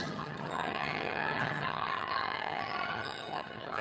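Volleyball rally in a gym: a sharp serve hit at the start and further hand-on-ball strikes near the end, echoing in a large hall over players and spectators calling out.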